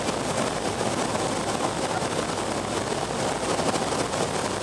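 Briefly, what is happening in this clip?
Steady cabin noise inside a BAe Avro RJ85 airliner on final approach, flaps down: the four turbofan engines and the rush of air, heard from a window seat over the wing.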